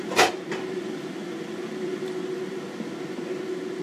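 Steady fan-like kitchen drone under a faint hiss from the pan of fuzzy melon and glass noodles cooking on the stove, with one sharp clack about half a second in.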